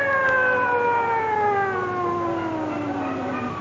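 A siren winding down: one long wail that falls steadily in pitch for about four seconds and fades out just before the end.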